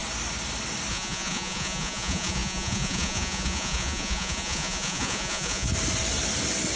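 Fire hose spraying a jet of water onto a burning house: a steady rushing hiss with a low rumble beneath it. A couple of sharp knocks come near the end.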